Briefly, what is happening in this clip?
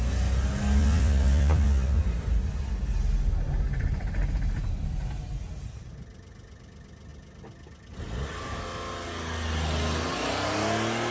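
Honda Acty kei truck's small three-cylinder engine revving and pulling away.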